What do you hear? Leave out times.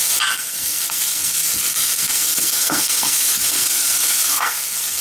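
Diced red bell peppers sizzling steadily in a hot non-stick frying pan, with a few scrapes and taps of a wooden spatula stirring them across the pan.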